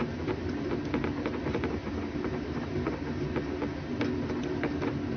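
Metal spoon stirring thick flour-and-egg batter in a ceramic bowl, with irregular light clinks and scrapes against the bowl, over a steady low hum.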